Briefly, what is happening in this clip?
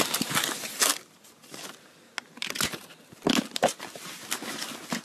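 Handling noise of a handheld phone: irregular rustling and scraping as its microphone rubs while it is carried, with scattered clicks and knocks.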